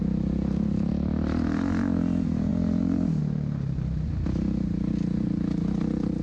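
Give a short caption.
Motocross bike engine running under throttle, heard close up from the rider's helmet camera.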